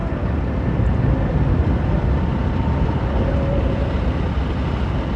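Steady low rumble of parked diesel semi trucks idling, running evenly with a faint thin tone above it.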